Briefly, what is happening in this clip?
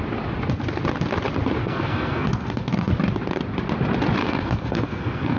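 Fireworks display at full barrage: aerial shells bursting in quick succession, many bangs overlapping into a continuous low rumble.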